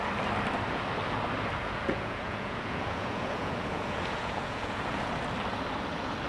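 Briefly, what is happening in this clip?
Street traffic at a city tram junction: a steady rumble of passing cars.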